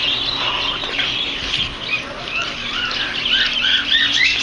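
A group of caged birds, cockatiels and small finches among them, chirping and squawking over one another in many short, overlapping calls.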